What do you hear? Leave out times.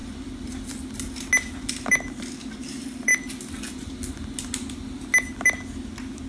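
Short key beeps from a RadioShack Pro-668 handheld scanner as its buttons are pressed to skip between recorded transmissions.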